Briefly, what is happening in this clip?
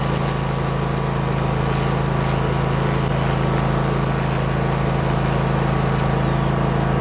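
Husqvarna zero-turn riding mower's engine running steadily with a constant low hum, while a thinner high whine rises and falls now and then.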